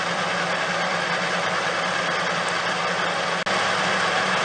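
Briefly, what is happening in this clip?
Drill press running with a piloted counterbore cutting a recess for a ball-bearing race into a steel bracket.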